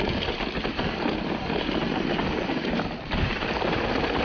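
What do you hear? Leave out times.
Mountain bike riding fast down a steep, loose, rocky dirt trail: continuous tyre noise on dirt and rock, with the bike rattling and knocking over the rough ground.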